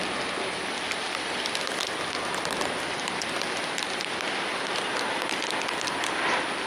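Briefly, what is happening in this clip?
Rain falling: a steady hiss with many sharp drops ticking irregularly close by.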